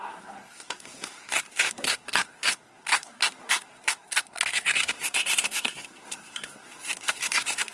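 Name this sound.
rust scraping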